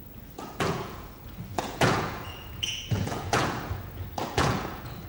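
Squash rally: the ball is struck by the rackets and knocks off the walls, sharp knocks coming in pairs about once a second, with a few short high squeaks of shoes on the court floor.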